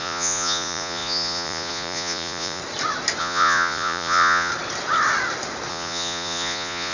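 A crow cawing three times, harsh calls a little under a second apart, over thin high chirps of small birds and a steady hiss of light misty rain.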